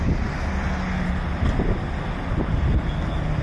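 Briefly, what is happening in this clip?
Tow truck engine running steadily, with a held low hum, mixed with road traffic noise and wind buffeting the microphone in irregular low thumps.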